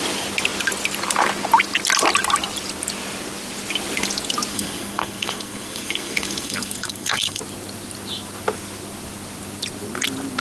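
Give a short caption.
Water splashing and dripping in short, scattered bursts as fish are lifted and handled in a bucket of water. There are a few louder splashes among quieter drips.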